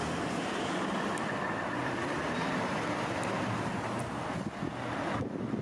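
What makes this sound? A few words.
freight train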